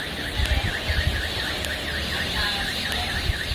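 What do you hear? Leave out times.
A distant car alarm warbling.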